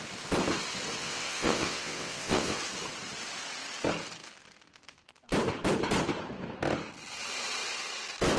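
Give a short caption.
Riakeo Vortex 6, a 21-shot 30 mm firework cake, firing.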